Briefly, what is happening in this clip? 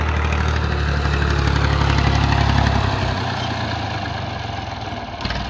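A small farm tractor's diesel engine running steadily under load as it pulls a tillage implement through the soil.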